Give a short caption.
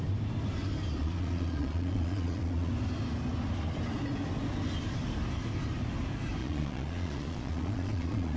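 Union Pacific double-stack intermodal freight train passing at speed: a loud, steady rumble of container cars' wheels on the rails, with regular wheel clicks.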